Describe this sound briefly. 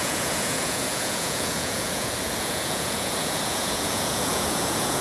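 Steady wash of surf on a beach, with some wind, an even noise without bird calls or voices.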